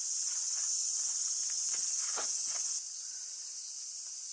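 Loud chorus of cicadas, a steady high-pitched drone that drops in level about three seconds in. A dull thump a little before the drop, with a few fainter knocks.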